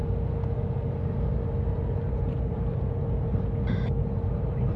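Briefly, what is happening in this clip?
Slow-moving CSX freight train with diesel locomotives: a steady low rumble with a constant hum.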